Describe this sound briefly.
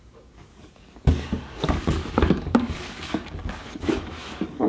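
Hands handling a cardboard product box: turning it over, setting it on a table and picking at the lid flap with a fingernail, giving irregular scrapes, taps and thunks of cardboard.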